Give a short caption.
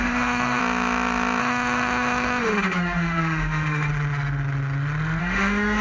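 A 50cc two-stroke racing scooter engine at full throttle.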